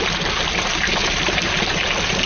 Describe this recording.
Standing on the market place at a historical fountain. The sound of the dripping and spraying water-, soundmap d - topographic field recordings and social ambiences